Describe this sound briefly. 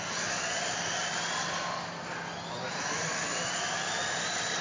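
Several 2WD radio-controlled racing cars' electric motors whining as they race, the pitch repeatedly rising as they accelerate out of corners and dropping off, with several cars overlapping. A steady low hum and a murmur of voices run underneath.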